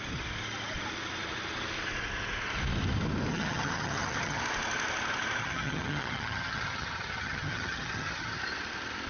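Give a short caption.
Royal Enfield Continental GT 650 parallel-twin engine running at low speed in slow, stop-and-go traffic.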